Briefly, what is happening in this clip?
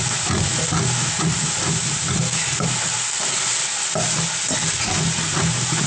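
Food sizzling in a stainless steel pan while a slotted spatula stirs and scrapes through it, with many small clicks and taps of the spatula against the pan.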